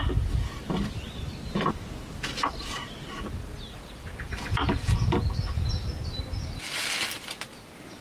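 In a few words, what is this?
construction work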